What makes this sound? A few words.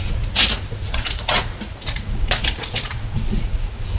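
scissors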